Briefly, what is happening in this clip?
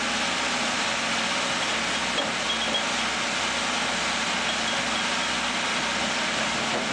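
Backhoe's diesel engine running steadily while its bucket digs into broken sidewalk concrete and soil.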